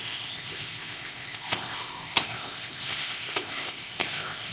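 Masala sizzling in a metal kadai while a spatula stirs boiled potato cubes through it. From about one and a half seconds in, the spatula scrapes and knocks against the pan several times.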